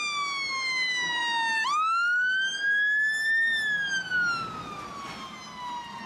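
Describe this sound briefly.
Fire engine siren on the wail setting.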